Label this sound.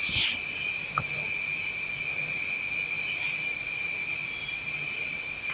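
insect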